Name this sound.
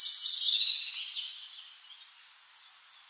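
birds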